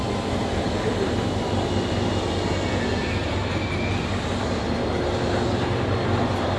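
Te Huia passenger train standing at the platform, a steady low mechanical hum from the stationary train.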